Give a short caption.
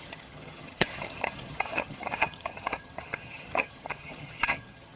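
A quick, irregular run of small clicks and knocks from a small blue bottle being handled at close range.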